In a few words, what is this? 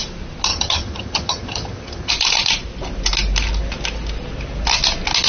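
plastic toy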